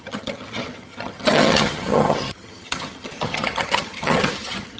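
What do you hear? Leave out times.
Clear plastic vapor barrier inside a car door being handled and pressed flat, crinkling and rustling, with scattered clicks and clatter from wiring harness connectors.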